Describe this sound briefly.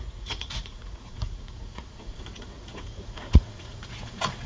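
Hand work on a rubber engine air intake duct and its band clamps: scattered clicks and knocks as the clamps are loosened and the tube is pulled up free.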